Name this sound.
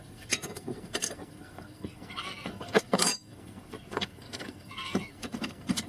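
chicken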